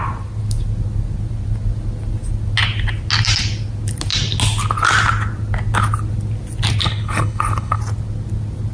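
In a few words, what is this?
zipper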